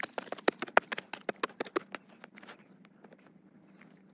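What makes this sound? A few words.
tapping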